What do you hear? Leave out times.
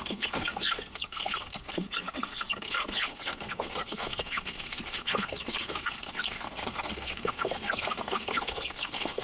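A flock of white broiler chickens clucking and calling in short, repeated notes.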